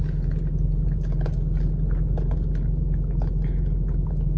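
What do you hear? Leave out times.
Someone drinking from a plastic cup, with small scattered clicks and swallowing sounds over a steady low hum.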